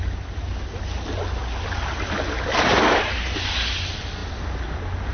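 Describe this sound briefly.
Small sea waves breaking and washing up on the shore in slow hissing surges, three of them.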